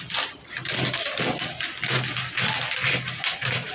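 Scissors snipping through a brown paper pattern, a quick run of sharp cuts with the paper rustling.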